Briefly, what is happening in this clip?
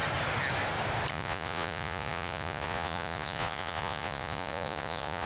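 Forest ambience: a steady, high-pitched insect drone.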